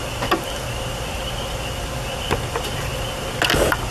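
A few sharp clicks, with a quick run of them near the end, over a faint steady high-pitched whine.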